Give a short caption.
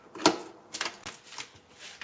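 Irregular rustling, rubbing and scraping of a person moving about and handling things close to the microphone.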